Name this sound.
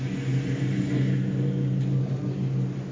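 brass horn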